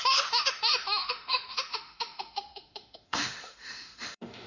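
A young girl laughing hard: a fast run of high-pitched laughs that trail off over about three seconds, then a breathy gasp.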